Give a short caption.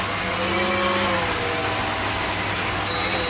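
Air Hogs Vectron Wave toy flying saucer hovering, its small electric propeller motor whining steadily.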